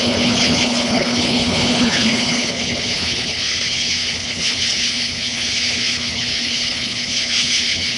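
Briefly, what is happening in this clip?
Scattered clicks and knocks.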